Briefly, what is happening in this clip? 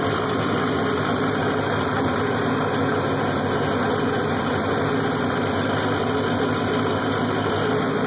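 Ford 351 Windsor V8 marine engine with throttle-body fuel injection running steadily.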